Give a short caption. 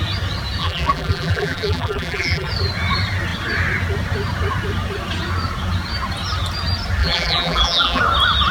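Dawn chorus of many birds chirping and calling at once.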